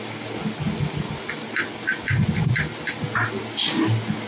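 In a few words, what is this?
screwdriver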